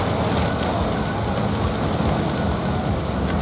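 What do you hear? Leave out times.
Heavy storm rain pelting a vehicle's roof and windows, a steady dense hiss over a constant low rumble.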